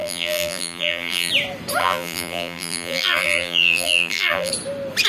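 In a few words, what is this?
francolin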